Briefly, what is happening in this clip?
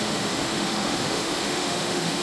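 A Dirt Dragon compact walk-behind floor scrubber running steadily as it cleans a luxury vinyl plank floor, its motor noise loud and even.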